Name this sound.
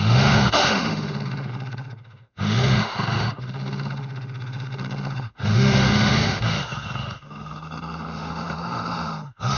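predator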